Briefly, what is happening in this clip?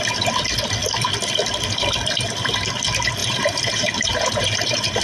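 Steady trickle and splash of water circulating in a freshwater aquarium, with a constant patter of small drips.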